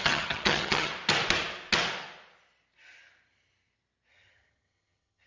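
Two pairs of cowboy boots stamping folklorico zapateado on low boxes: a quick run of sharp strikes that stops about two seconds in and rings off in the room. After that, a few faint soft sounds.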